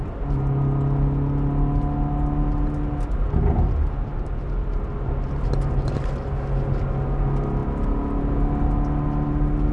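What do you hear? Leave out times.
Hyundai Veloster N's turbocharged four-cylinder engine heard from inside the cabin while driving, over steady road noise. The engine note steps up and down in pitch several times, with brief breaks in it.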